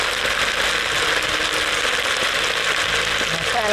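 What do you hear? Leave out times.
Mixed vegetables and spice powders frying in oil in a clay pot over a wood fire: a steady sizzling hiss.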